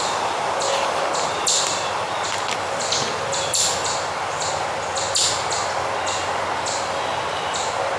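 Outdoor ambience: a steady hiss with short high chirps, likely birds or insects, repeating about twice a second, a few of them louder. It cuts off suddenly just before the end.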